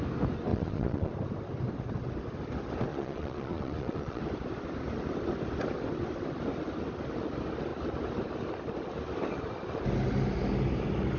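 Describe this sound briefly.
Motor scooter riding in traffic.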